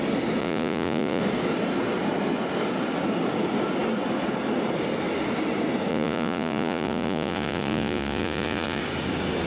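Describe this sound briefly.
Intermodal container freight train passing close by, its wagons' wheels rolling over the rails in a loud, steady rumble.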